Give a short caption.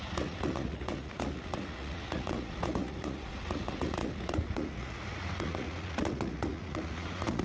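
Aerial firework shells bursting in a dense, continuous barrage.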